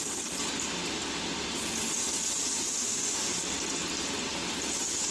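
Hot oil sizzling steadily in a frying pan, with a brighter hiss at the start and again near the end.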